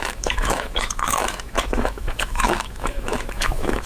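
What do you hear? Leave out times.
Cooked hairy crab (Chinese mitten crab) shell and legs cracking and crunching as they are bitten and pulled apart, with chewing. Irregular sharp snaps run throughout.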